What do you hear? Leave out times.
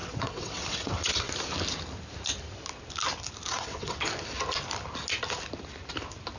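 Crisp papad (papadum) being bitten and chewed close up: irregular dry crunches, now and then a louder snap, with mouth-eating sounds between them.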